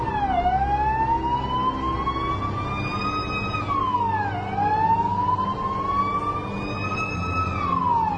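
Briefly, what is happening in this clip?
Warning siren wailing.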